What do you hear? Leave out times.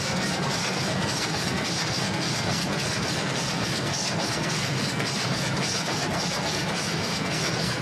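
Steam locomotive running along the track, heard close to its driving wheels and rods: a steady rumble and clatter of wheels on rails with rapid fine clicking throughout.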